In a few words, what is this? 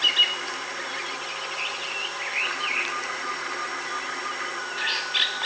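bird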